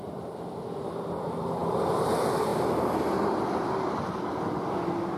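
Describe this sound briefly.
A road vehicle approaching.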